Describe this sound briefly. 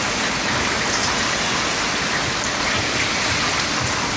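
Steady rain falling, a constant hiss with the patter of individual drops.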